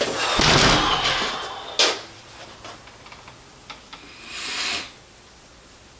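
A room door opening, then shutting with a sharp click about two seconds in, followed by a short rustle.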